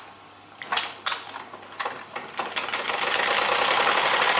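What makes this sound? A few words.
toy steam engine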